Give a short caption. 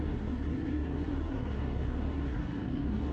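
KTM dirt bike engine running at a steady throttle while riding a trail.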